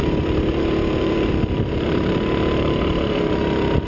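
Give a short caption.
Go-kart engine running at racing speed, heard from on board over a steady noise of the ride.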